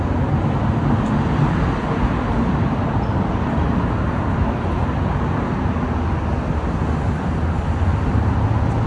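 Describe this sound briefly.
Steady city street traffic: a continuous wash of car engines and tyre noise with a low engine hum underneath.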